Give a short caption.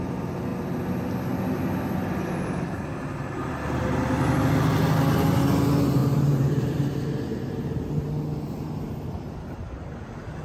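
Heavy-haul diesel truck pulling a long multi-axle low-loader driving past.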